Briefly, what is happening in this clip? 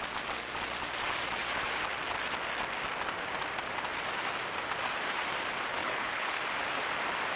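A steady, even hiss with no distinct clicks, calls or footsteps, typical of an outdoor trail-camera recording.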